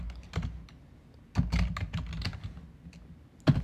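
Typing on a computer keyboard: a run of irregular key clicks, then one louder keystroke near the end, the Enter key submitting the search.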